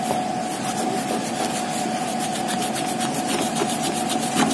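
Cloth rubbing back and forth over the bare circuit board of a TV remote, in soft, quick repeated strokes, wiping moisture off the key contacts: damp that is shorting the contacts and making the remote press buttons by itself.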